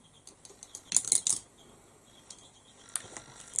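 Light clicking and clattering of makeup tools, a brush and an eyeshadow palette, being handled and tapped. There is a quick cluster of sharp clicks about a second in and a few more near the end.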